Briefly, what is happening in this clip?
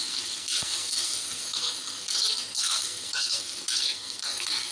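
Metal spatula scraping and stirring tofu and minced meat around a wok, in irregular strokes, over a steady sizzle of the frying sauce.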